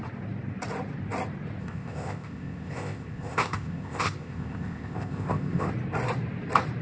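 Dry leaves and a black plastic trash bag rustling and crinkling in short, irregular strokes as leaves are raked into the bag.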